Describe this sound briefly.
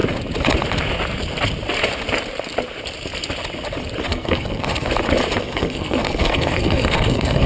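Mountain bike riding fast down a dirt singletrack: tyres crunching over dirt and rock, and the bike rattling over rough ground, under heavy wind rumble on the microphone.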